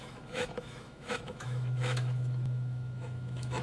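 A few knife strokes clicking on a wooden cutting board as sun-dried tomatoes are chopped. A steady low hum starts a little before halfway and continues, with a couple of further light clicks near the end.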